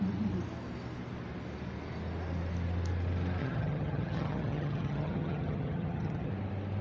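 A road vehicle's engine running close by: a steady low drone that grows louder about two seconds in and holds, over a background of outdoor noise.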